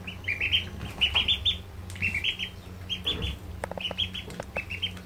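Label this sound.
duckling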